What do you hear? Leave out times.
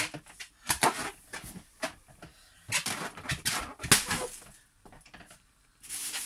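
Inflated rubber balloons squeaking and rubbing in uneven bursts as a person sits on them and squeezes them with his hands, trying to make them pop.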